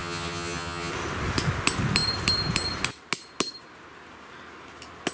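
Hammer striking a tent peg into gravelly ground: a quick run of sharp clinks, some with a short metallic ring, starting about one and a half seconds in, then a few more strikes near the end. This is the pegging-out of a large canvas bell tent.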